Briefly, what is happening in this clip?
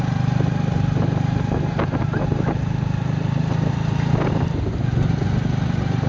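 Small motorcycle engine running steadily as it tows an open tuk-tuk trailer (remork) through street traffic, heard from the passenger seat behind it.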